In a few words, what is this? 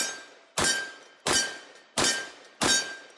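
rifle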